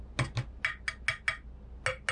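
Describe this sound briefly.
Fingertips tapping on the Keychron Q1's aluminium case bottom, lined with a sheet of Poron foam: repeated quick groups of two to four light clinking taps, each with a short ring.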